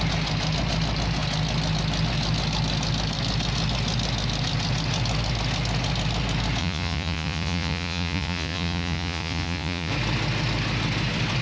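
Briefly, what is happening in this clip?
350 cubic-inch small-block Chevrolet V8 with headers and dual exhaust idling steadily, with no revving.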